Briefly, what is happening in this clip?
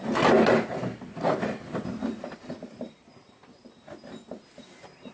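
Light knocks and rubbing from a PDR knockdown stick tapping and smoothing a car's body panel.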